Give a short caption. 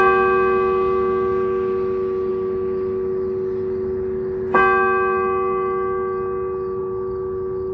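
An 1876 church bell struck by its clock hammer to toll the hour: four strokes.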